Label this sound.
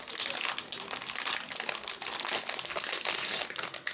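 snack packet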